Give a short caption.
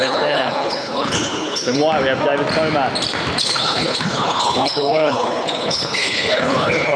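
Sounds of a basketball game on a hardwood court in a large echoing gym: the ball bouncing as it is dribbled, with indistinct voices of players and onlookers calling out throughout.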